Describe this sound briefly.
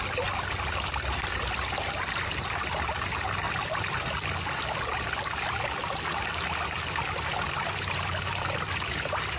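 Small pond fountain spraying thin jets of water that fall back onto the pond surface: a steady splashing of water.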